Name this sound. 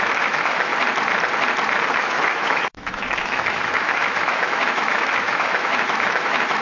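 applause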